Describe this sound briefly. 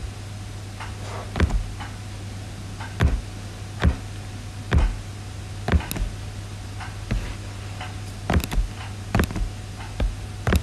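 About a dozen sharp clicks at uneven intervals.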